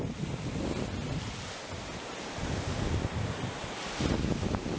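Ocean surf breaking and washing up over the sand, with wind buffeting the microphone. The wash grows louder about four seconds in as a wave comes up the beach.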